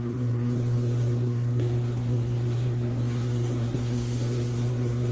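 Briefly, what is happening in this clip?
Batter-coated thin slices of Korean radish frying in oil in a pan: a steady sizzle with scattered small pops, over a steady low hum.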